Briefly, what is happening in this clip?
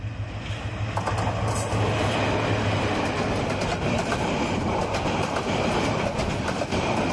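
Diesel-hauled express passenger train passing at speed close by. A steady low engine drone as the locomotive goes by gives way to a loud, dense rattle and clatter of the coaches' wheels on the rails.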